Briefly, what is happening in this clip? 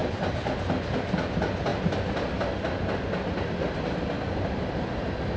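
Freight cars of a slow-moving freight train rolling past: a steady rumble of steel wheels on rail.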